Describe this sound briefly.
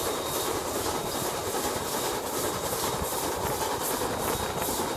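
Train hauled by New Zealand Railways Ja class steam locomotive No. 1250 running along the line, heard from aboard. Steady wheel-on-rail clatter with an even, quick rhythm of beats over the running noise.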